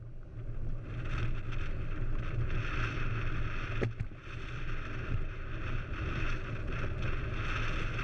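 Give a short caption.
Unpowered gravity go-cart rolling fast downhill on a paved road: a steady rumble from its wheels on the tarmac and rattling of the cart, with wind on the onboard microphone. A few sharp knocks come from bumps in the road.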